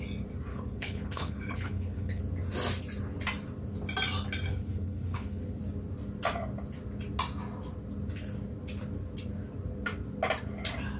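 Metal spoons and chopsticks clinking against bowls and plates at irregular intervals, over a steady low hum.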